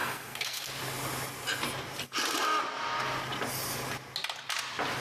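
Power ratchet whirring in several short runs as it backs out bolts on a 700R4 transmission's valve body, with a few clicks of metal between the runs.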